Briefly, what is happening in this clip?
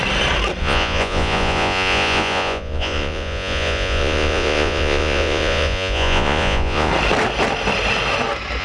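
Skimmer ice boat's runners scraping and rattling over the ice, with wind buffeting the boat-mounted microphone as a heavy rumble.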